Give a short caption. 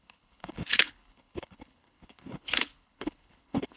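Fingers pressing into thick white slime, each press giving a short, sharp pop of trapped air.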